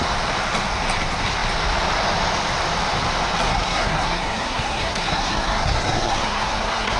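Hot Wheels track boosters running, a steady whirring noise, while die-cast cars roll and rattle along orange plastic track, with a few sharp clicks of cars knocking through the track.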